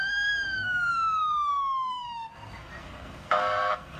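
Emergency vehicle siren winding up to a peak and sliding down in pitch, then cutting off suddenly about two and a half seconds in. Near the end, a short, loud horn blast.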